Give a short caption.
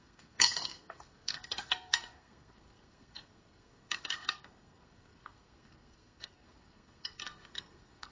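Wrench clinking on the forcing bolt of a pilot bearing puller: scattered sharp metal clicks with brief ringing as the bolt is turned in short strokes, drawing a clutch pilot bearing out of the crankshaft.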